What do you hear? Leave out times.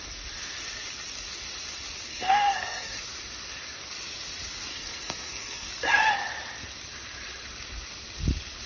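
Sliced salami frying slowly in a pan that is not very hot, a faint steady sizzle.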